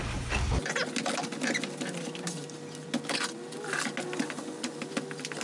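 Hands handling an original VW Beetle vinyl door card with fibreboard backing: scattered light clicks, taps and scratchy rubbing as the panel is pressed down and turned over.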